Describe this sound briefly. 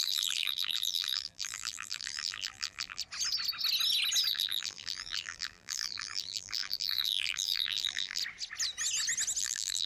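Mixed calls of many small songbirds layered together as a bird-trapping lure recording.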